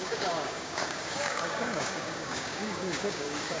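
Background chatter: several people talking at once, none of it clear words, with a few faint clicks.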